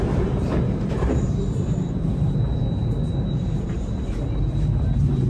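Interior of an Alstom Metropolis C830 metro car, standing with its doors shut: a steady low rumble with a thin high tone, and a single knock about a second in as the doors seal. Near the end a low hum builds from the Alstom ONIX IGBT-VVVF traction drive as the train begins to pull away.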